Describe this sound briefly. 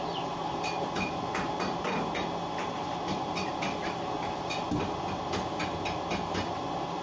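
Hand hammering and knocking on plywood: irregular sharp taps, at times in quick runs of several strikes, over a steady hum.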